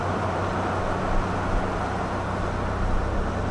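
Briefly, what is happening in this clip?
Ford Ranger Raptor pickup driving at a steady speed on asphalt: a steady engine hum with tyre and road noise.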